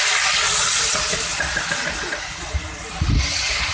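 Boiled beef and mash (urad) dal sizzling in hot ghee in an aluminium pan just after being poured in, a loud hiss that slowly dies down. A short low thump a little past three seconds in.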